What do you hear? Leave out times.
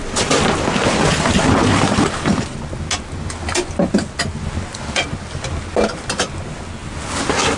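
Handling of gear in a wooden shelter.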